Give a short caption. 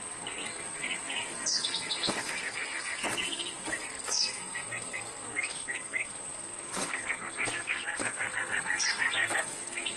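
Small birds chirping and twittering over a steady, faint high-pitched hiss.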